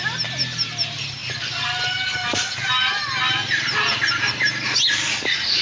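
Birds calling: a run of high chirps repeating about four times a second, with assorted shorter, lower calls over a low steady hum. A sharp click comes about two and a half seconds in, and a louder call about five seconds in.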